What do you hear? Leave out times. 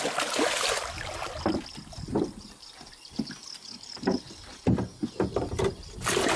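A hooked giant snakehead (toman) thrashing at the surface beside a small boat.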